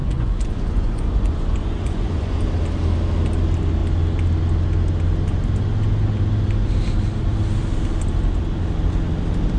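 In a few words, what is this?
van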